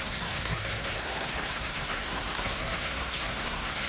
El Barri Gòtic, Barcelona, Barcelona, España - Fountain at Plaça de la Mercè
Water recording made during World Listening Day.